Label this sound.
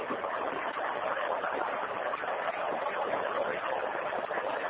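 background noise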